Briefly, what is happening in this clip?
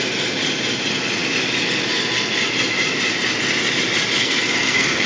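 N-scale model diesel locomotives running along the track, their motors and gears whirring and wheels clattering on the rails.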